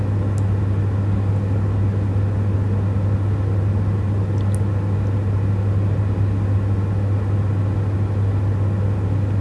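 Steady low hum with an even hiss, like a fan or appliance running, with two faint ticks.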